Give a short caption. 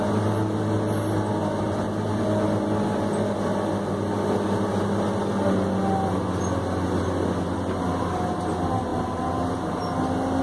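New Holland RG140B motor grader's diesel engine running steadily as the grader travels and grades, heard from inside the cab, with only slight rises and falls in pitch.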